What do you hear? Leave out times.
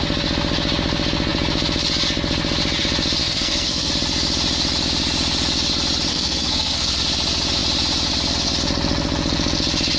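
Engine-driven circular saw bench running steadily while ripping coconut wood lengthwise, its high cutting hiss swelling several times as the plank is fed into the blade.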